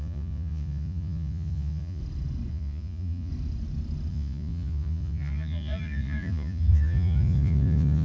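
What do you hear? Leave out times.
Pontiac G8's engine heard from inside the cabin, idling.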